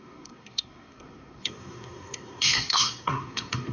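A 12 fl oz Red Bull can being opened: a sharp click about one and a half seconds in, then the pop of the pull-tab and a brief loud hiss of carbonation escaping, followed by a few lighter clicks.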